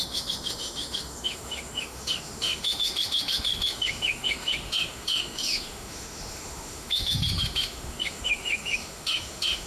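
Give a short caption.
Male oriental magpie-robin singing.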